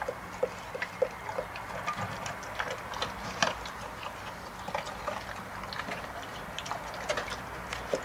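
Border collie–rottweiler cross eating from a stainless steel bowl: irregular clicks and clinks, a few a second, as its mouth and food knock against the metal.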